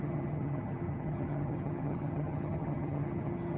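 Steady, even drone inside the cabin of a Boeing 737-800 in flight: the CFM56-7B turbofan engines and the rush of air, deep and constant, with a thin steady high whine.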